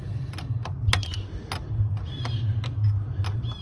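Irregular sharp metallic clicks and taps of a wrench working a brass air-line fitting onto the transmission's splitter port, with a couple of faint short squeaks.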